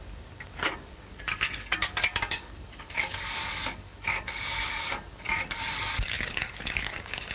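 Rotary dial of a wall telephone clicking as a number is dialled, then an electric telephone bell ringing in bursts with short gaps, starting about two and a half seconds in.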